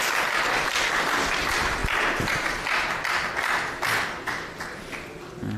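Audience applauding, the clapping thinning to a few scattered claps and dying away about three and a half to four and a half seconds in.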